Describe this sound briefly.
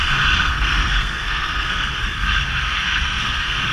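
Wind rushing over the microphone in paraglider flight, a steady airy rush.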